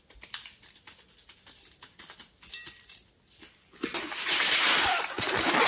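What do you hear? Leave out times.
Crinkling and crackling handling noise of sequins on slime: loose sequins shaken and scattered, and fingers pressing and poking into the sequin-covered slime.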